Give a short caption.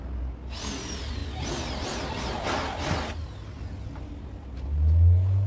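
Sheet metal on a car body scraping and squealing in short bouts as it is handled and worked by hand.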